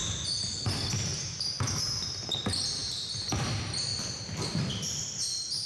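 Basketball game play on a gym court: a ball bouncing and sneakers squeaking in short, repeated high-pitched chirps.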